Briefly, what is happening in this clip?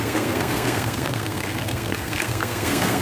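Steady rain falling, with a constant low rumble underneath.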